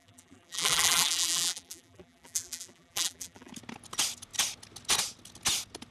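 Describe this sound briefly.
Ridgid cordless drill-driver backing out the side-plate screws of a geared e-bike hub motor.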